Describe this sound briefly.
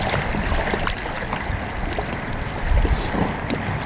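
Wind rumbling on the microphone, with scattered clicks and scrapes from the stiff plastic hull panels of a folding hard-shell kayak being bent and fitted by hand.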